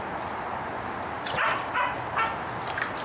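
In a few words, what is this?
dog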